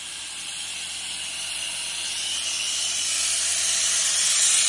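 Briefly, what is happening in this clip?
Light cargo truck's diesel engine labouring up a steep grade.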